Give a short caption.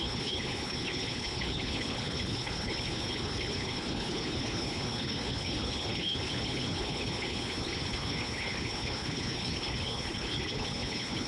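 Insects drone steadily on one high pitch while birds chirp and whistle in short calls throughout, over a low background rumble.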